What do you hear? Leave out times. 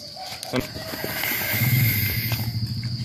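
A steady high insect whine over light taps.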